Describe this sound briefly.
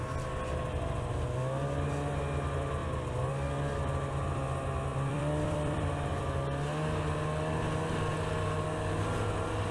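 Snowmobile engine running under way on a trail, its pitch rising and falling again and again as the throttle is worked.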